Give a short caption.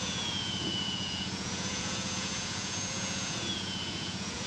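A handheld electric drill runs continuously with a high whine, its bit working in the valve seats of an aluminium cylinder head.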